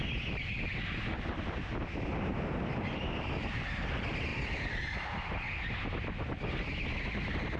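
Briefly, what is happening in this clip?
A go-kart running flat out round an indoor track, heard from on board: a steady engine rush with wind buffeting the microphone.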